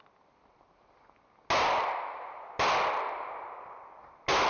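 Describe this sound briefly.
Three shotgun shots.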